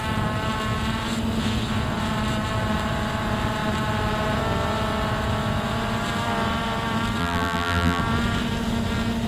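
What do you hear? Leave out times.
DJI Phantom 4 quadcopter's propellers and motors humming steadily in flight.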